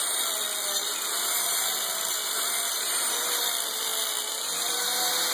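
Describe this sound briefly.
Harbor Freight electric angle grinder with a cutting blade running steadily while trimming a sheep's hoof, its motor whine dipping and recovering in pitch as the blade bites into the hoof.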